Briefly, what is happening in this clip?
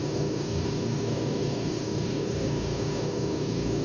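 Air compressor running steadily to feed an airbrush: a low, fast-pulsing hum under a steady hiss.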